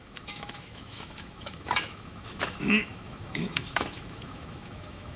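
Bonfire crackling with a few sharp pops, over a steady high trill of crickets.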